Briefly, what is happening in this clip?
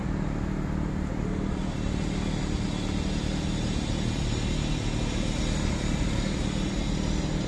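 City street traffic: cars driving past and waiting at a junction, a steady hum of engines and tyres.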